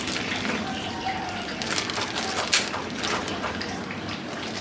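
Knife sawing at the tied neck of a water-filled plastic fish-shipping bag, with the plastic crinkling and a few sharp scrapes in the middle, over light sloshing of water.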